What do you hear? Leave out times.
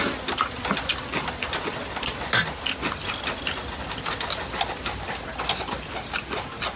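Scattered, irregular clicks and taps of people eating a meal of crunchy fresh lotus stems and shrimp.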